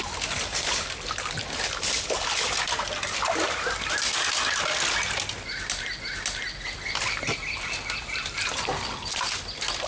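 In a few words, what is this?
water splashing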